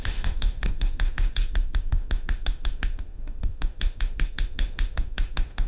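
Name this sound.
massage stick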